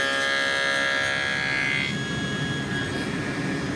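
SawStop table saw with a dado stack cutting a half-inch finger-joint slot through a board held in a jig, a loud high-pitched whine that lasts about two seconds. The saw then keeps running free at a lower level once the cut is through.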